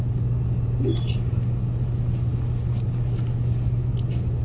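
Steady low hum of room tone, with a few faint clicks and rustles from a label and small packaging being handled on a countertop.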